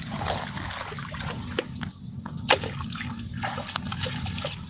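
Feet wading through shallow water and wet grass, splashing and rustling, with one sharp click about two and a half seconds in.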